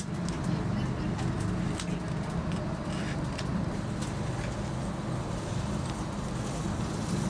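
Kitchen scissors snipping through a whole roast chicken: a few sharp clicks of the blades, one each second or two, over a steady low hum.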